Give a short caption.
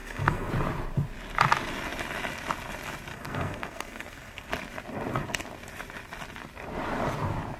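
Blocks of pasted gym chalk being crushed and crumbled: continuous irregular crunching and crackling.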